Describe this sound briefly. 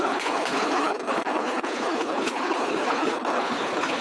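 A bamboo train (norry) running along narrow-gauge rails: a steady loud rattle and drone.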